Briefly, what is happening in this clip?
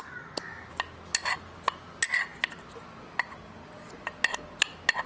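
Metal pestle pounding pieces of fresh ginger in a small metal mortar.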